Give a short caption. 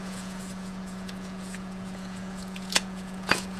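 Paper wrapping being unfolded from brake pads by a gloved hand: soft rustling and crinkling.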